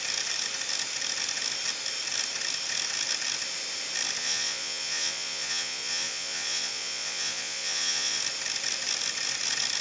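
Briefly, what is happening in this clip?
Seagate Medalist 8630 (ST38630A) hard drive with its cover off, its head actuator arm seeking back and forth in a continuous fast rattle of clicks over the steady whine of the spinning platters. The drive is thrashing because several large files are being copied to many parts of it at once.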